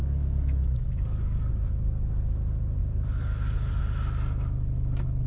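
Steady low rumble of engine and road noise inside a moving car's cabin.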